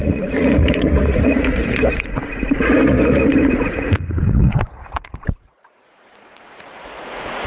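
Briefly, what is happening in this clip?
Muffled underwater sound from a camera held below the surface of a creek: gurgling and bubbling with irregular knocks and thumps, all dull and without any high sound.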